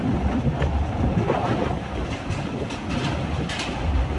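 Heavy truck towing an empty flatbed semi-trailer, rolling up a steel ferry loading ramp: a low rumble with several loud clanks as the trailer crosses the ramp.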